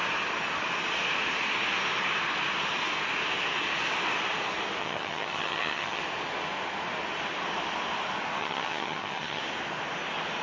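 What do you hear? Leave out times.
Rolls-Royce Trent 700 turbofans of an Airbus A330-300 at taxi power.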